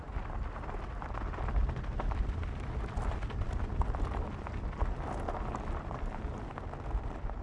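A Mercedes GLE SUV crawling slowly over a rocky dirt track: a steady low rumble with scattered crunches and clicks from the tyres rolling over stones and grit.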